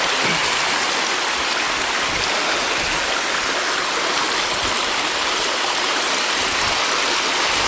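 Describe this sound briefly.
Wind buffeting a handheld phone microphone.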